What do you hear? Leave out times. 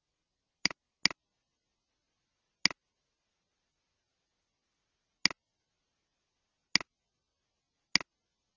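Computer mouse button clicks.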